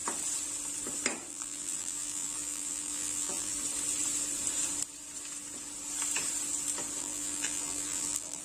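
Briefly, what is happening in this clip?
Chopped onions sizzling steadily in hot mustard oil in a metal kadhai while they brown toward golden, with a wooden spatula scraping and knocking against the pan as it stirs.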